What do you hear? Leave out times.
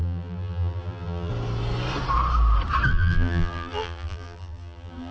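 A car's engine revving up as it pulls away.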